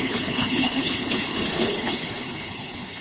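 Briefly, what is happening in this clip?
A small motorised rail draisine passes by on the track, its engine running and wheels rolling on the rails.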